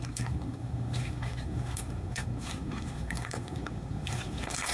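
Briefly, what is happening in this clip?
Clear slime studded with pom-pom balls being squeezed and stretched by hand, giving sticky crackling and popping as air bubbles burst. Scattered small pops run throughout.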